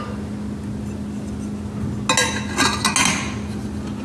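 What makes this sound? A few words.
water pouring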